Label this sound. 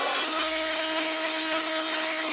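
router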